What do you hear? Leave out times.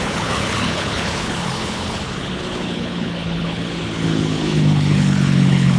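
Jet engines of a Garuda Indonesia widebody twin-jet at takeoff thrust, a steady roar with a low hum that slowly shifts in pitch.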